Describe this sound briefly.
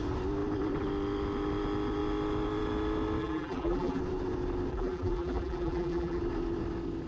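Kawasaki S3 500 twin motorcycle engine pulling up through the gears.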